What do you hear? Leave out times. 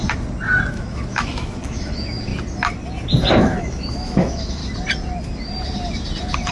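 A flock of house crows at a food bowl, with wings flapping now and then among many short bird calls and chirps.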